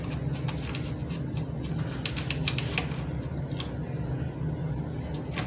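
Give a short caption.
Small screwdriver tightening a screw on an infusion pump's circuit board and metal frame: scattered light clicks and scrapes in irregular clusters, over a steady low hum.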